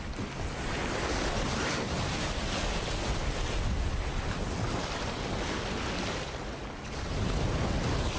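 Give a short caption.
Seawater surging and splashing as a humpback whale breaks the surface, a loud, steady rushing with no clear strokes.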